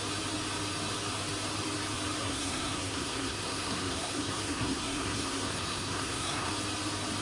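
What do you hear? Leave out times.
Hoover Zodiac 12 front-loading washing machine in its rinse stage: a steady rush of water with a faint low hum, unchanging throughout.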